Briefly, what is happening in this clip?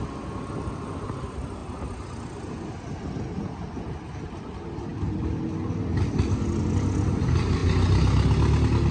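Motor scooter ride in town traffic: a steady engine and road rumble with wind on the microphone.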